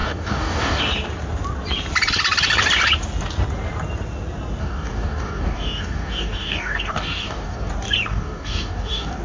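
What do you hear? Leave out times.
A pair of budgerigars chirping in short, high calls.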